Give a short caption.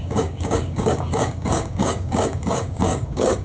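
A piece of mature coconut being grated by hand.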